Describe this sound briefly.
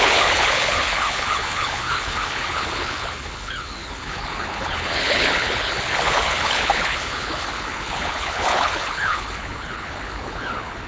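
Ocean surf.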